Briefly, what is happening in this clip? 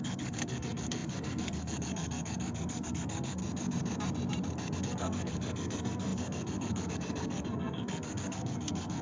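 Steady low rumbling noise inside a car, with rubbing handling noise on a handheld, foam-covered microphone held close to the face, and a faint steady high tone.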